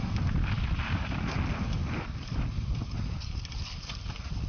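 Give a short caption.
Wind buffeting a helmet-mounted action camera's microphone while a mountain bike's tyres run over loose gravel and rock, with frequent knocks and rattles from the bike.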